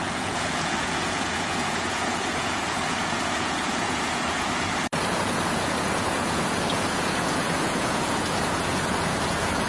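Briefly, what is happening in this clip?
Steady rush of flowing stream water, a continuous hiss that changes abruptly in tone a few times.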